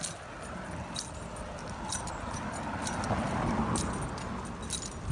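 Footsteps on paved ground, about one step a second, each a sharp click, over a steady rushing noise that swells in the middle.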